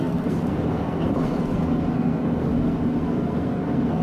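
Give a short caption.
Mitsubishi Fuso Aero Midi KK-MK27HM midsize non-step bus running between stops, its diesel engine and road noise heard from inside the cabin.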